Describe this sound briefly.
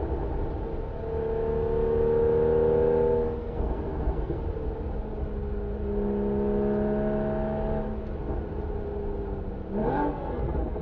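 Porsche 981 Cayman S 3.4-litre flat-six running through a Soul Performance aftermarket exhaust under hard driving. The engine note climbs and drops repeatedly as the throttle is opened and lifted.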